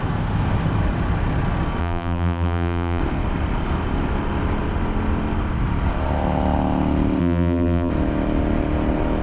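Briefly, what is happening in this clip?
Royal Enfield Classic 350's single-cylinder engine running at highway speed under heavy wind noise on the microphone.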